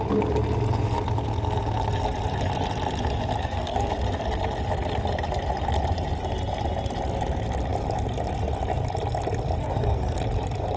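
A thin stream of water pouring steadily into a clear plastic jar, filling it.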